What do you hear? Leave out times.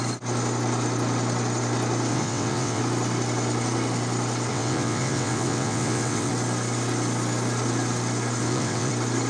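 Metal lathe running under power while a carbide insert turns a taper on a steel workpiece: a steady motor hum with machining noise.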